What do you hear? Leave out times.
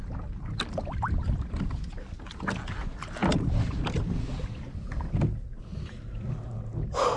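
Water and wind noise on a fishing kayak, a steady low rumble, broken by a few sharp knocks and thuds on the boat.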